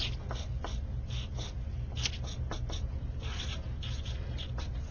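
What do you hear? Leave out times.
Sharpie marker drawn across a sheet of paper in many short, irregular strokes as letters are written, over a steady low hum.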